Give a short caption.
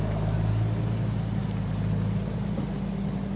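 Heavy diesel dump truck's engine running as the truck pulls past and away.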